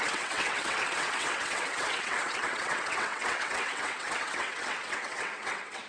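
Audience applauding: dense, steady clapping from many people that dies away near the end.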